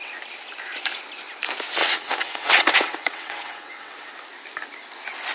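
Alaskan husky puppy rolling in grass and gnawing a stick: scattered cracks and crunches with rustling, the loudest cluster about two and a half seconds in.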